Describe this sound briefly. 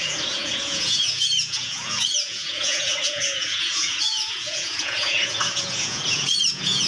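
Many caged parakeets chirping and squawking together, a dense, unbroken chatter of short high calls.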